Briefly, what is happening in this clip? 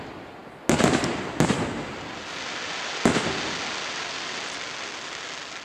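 Aerial firework shells going off.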